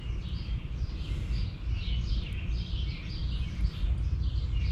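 Small birds chirping in the background: short, high, falling chirps a few times a second, over a steady low rumble.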